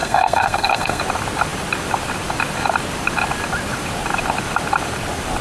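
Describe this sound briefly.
Irregular clicks and scratchy crackles from quail stink bugs (Aelia fieberi) gripping and crawling on a grass seed head as a rival male clambers around a mating pair.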